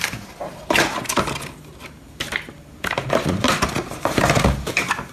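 Cardboard packaging and a paper leaflet being handled: short taps, scrapes and rustles, scattered at first and busier in the second half as the inner carton's flap is pulled open.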